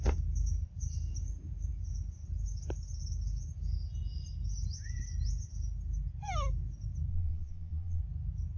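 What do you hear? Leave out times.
Birds chirping over a steady low rumble.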